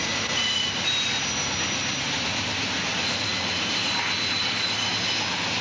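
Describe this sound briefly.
Intermodal freight train of flatcars loaded with highway trailers rolling past close by: a steady rumble of wheels on the rails under continuous high-pitched squealing from the wheels.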